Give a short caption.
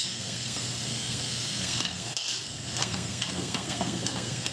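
Ground pork with carrots and celery sizzling in a steel wok while a metal spatula stirs and scrapes it. The steady sizzle is broken by irregular scraping strokes of the spatula against the pan.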